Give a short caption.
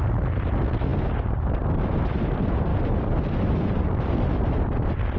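Steady, loud wind buffeting on the microphone while riding, with deep rumble underneath.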